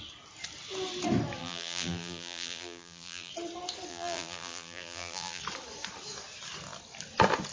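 Wet rice flour and water being squeezed and mixed by hand in a metal kadhai, with soft wet squelching and small clicks. There is a sharp knock near the end, and faint voices in the background.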